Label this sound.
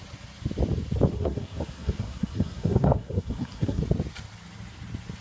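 car engine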